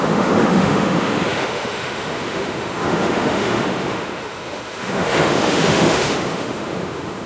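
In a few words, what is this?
rushing noise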